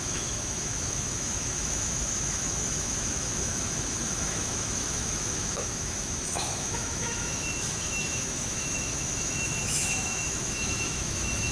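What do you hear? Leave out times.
Insects droning, a steady high-pitched note.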